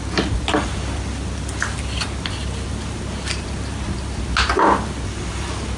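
Light clicks and taps of small plastic colour bottles and cups being handled. A sharper double knock about four and a half seconds in is the loudest sound.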